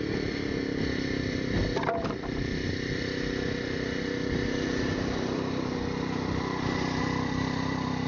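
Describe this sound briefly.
Portable bandsaw mill's petrol engine running steadily under load as the band blade cuts through a green ironbark log.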